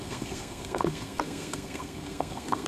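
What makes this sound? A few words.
dog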